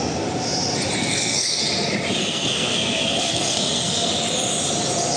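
Go-kart running around a track, its motor holding a steady note while the tyres squeal again and again through the corners.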